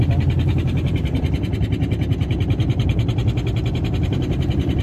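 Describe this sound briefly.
Engine on a tuna-fishing boat running steadily at a constant speed.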